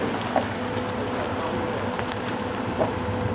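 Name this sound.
truck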